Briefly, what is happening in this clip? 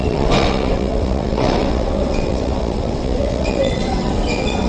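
Indian Railways passenger coaches rolling slowly past along a platform: a steady low rumble of wheels on rail, broken by a few sharp metallic clanks.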